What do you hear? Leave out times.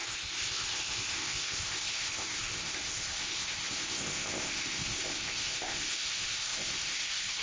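Black cod steaks frying in an oiled grill pan: a steady sizzle.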